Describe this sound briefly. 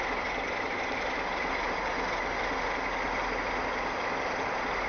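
Siemens Desiro diesel multiple unit approaching slowly, with a steady rumble of engine and wheels.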